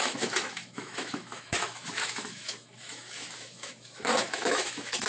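Plastic packaging crinkling and crackling as a plastic-wrapped package is unwrapped by hand, with a denser, louder run of crackles starting about four seconds in.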